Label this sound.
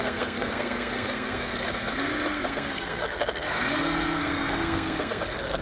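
RC plane motor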